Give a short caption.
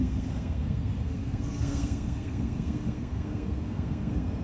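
Irish Rail intercity train running into the platform.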